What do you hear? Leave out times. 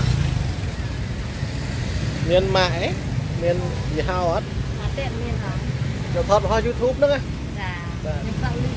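Busy street-market ambience: scattered voices of people talking nearby over a steady low rumble of road traffic.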